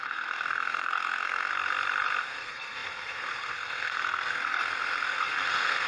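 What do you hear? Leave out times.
Wind rush and engine noise of a motorcycle being ridden on the road, picked up by a helmet-mounted camera.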